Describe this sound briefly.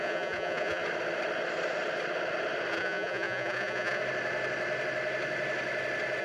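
Motor of a model Scania 113 truck running steadily, a continuous mechanical hum and whine.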